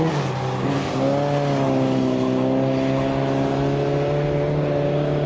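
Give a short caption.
Racing car engines running at high revs as cars pass one after another, the pitch climbing through the gears, breaking at the gear changes and falling on the lift-offs.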